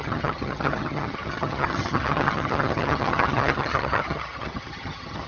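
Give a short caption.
Small motorcycle being ridden on a rough gravel road: the engine running under steady wind noise on the microphone, the level rising and falling.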